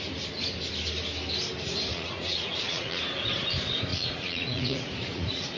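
A shopful of caged small parrots calling all at once: a dense, unbroken run of short high chirps and squawks.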